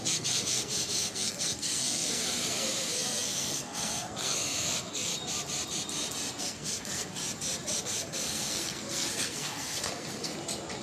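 Hand-held plastic trigger spray bottle pumped over and over, each squeeze a short hiss of mist, broken by quick gaps between pulls.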